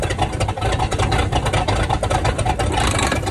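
Sterndrive boat engine running steadily out of the water, with water spraying and splattering from the back of a Mercruiser Alpha One Gen Two outdrive. This is the test run of the freshly restored outdrive.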